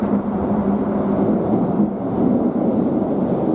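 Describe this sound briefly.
Keisei commuter train heard from inside the car while running, a steady rumble with a constant motor hum.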